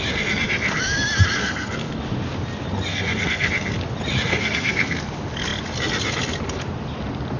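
A carriage horse whinnying in four bursts of about a second each.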